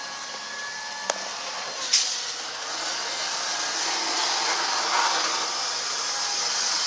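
HO-scale model train running on its track: a steady whirring hiss from its small motor and wheels on the rails that grows a little louder past the middle, with two sharp clicks about one and a half seconds in.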